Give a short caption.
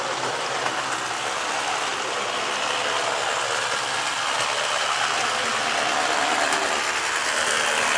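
HO scale model steam locomotive running on the layout track.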